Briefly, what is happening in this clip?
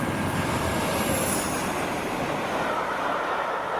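A Class 47 diesel locomotive hauling passenger coaches through a station at speed.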